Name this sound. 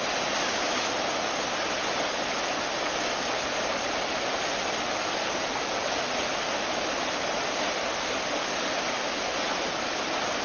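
fountain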